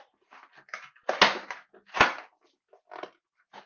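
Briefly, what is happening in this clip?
Cardboard mailing box being handled and opened by hand: a long string of scrapes, rustles and knocks.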